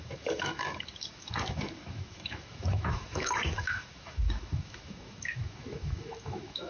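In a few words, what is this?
water splashing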